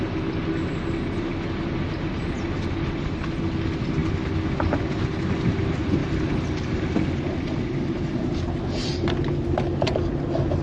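Steady cabin noise of a car rolling slowly: engine hum and tyre rumble on the park road. Three quick, sharp clicks come about nine and a half seconds in.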